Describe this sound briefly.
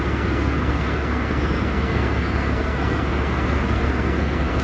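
A standing locomotive's steady running hum under the murmur of passengers talking on a station platform.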